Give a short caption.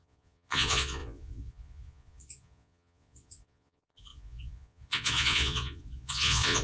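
Computer keyboard typing in quick runs of keystrokes.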